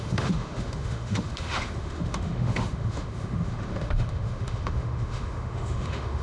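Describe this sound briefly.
Plastic clicks and taps from a corrugated vent hose being pushed onto a plastic fitting on an access hatch door.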